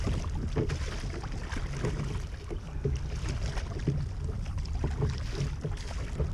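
Kayak paddle strokes at sea: the blade splashing and dipping into choppy water at a regular pace, over heavy wind buffeting the microphone. The sound cuts off suddenly near the end.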